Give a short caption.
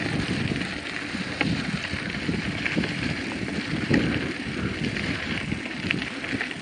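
Mountain bike rolling along a dirt trail: steady tyre and riding noise, with scattered thumps and rattles as it goes over bumps.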